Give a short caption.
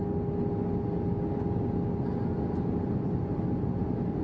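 Airbus A320 cabin noise from a window seat by the wing in flight: a loud, steady roar of jet engines and airflow.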